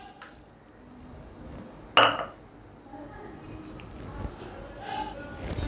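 Diced carrots tipped from a bowl into water in a pressure cooker, splashing faintly, with one sharp clink against the pot about two seconds in.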